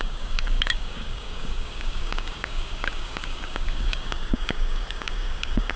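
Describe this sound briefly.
Muddy stormwater rushing and churning through a rock-lined drainage channel dug to carry storm runoff, a steady rush of water. Many sharp taps are scattered through it.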